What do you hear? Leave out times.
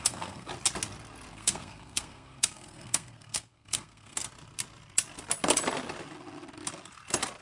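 Hasbro Beyblade Burst tops spinning in a plastic stadium: a steady whir from their tips on the floor, broken by many sharp clacks as they collide.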